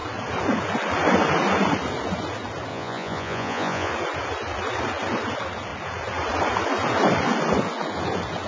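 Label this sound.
ocean waves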